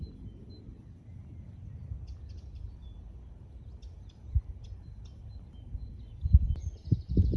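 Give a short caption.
Small birds chirping and singing over a faint, steady outdoor background.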